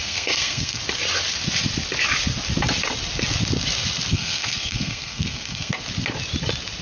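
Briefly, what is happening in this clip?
Long metal spoon stirring and scraping vegetables in an aluminium cooking pot, with repeated clinks against the metal, over the hiss of food cooking in the pot.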